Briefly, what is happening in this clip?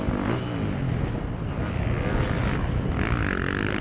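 Dirt bike engine revving up and easing off over and over at racing pace, heard close up from the rider's helmet. Its pitch climbs and drops repeatedly.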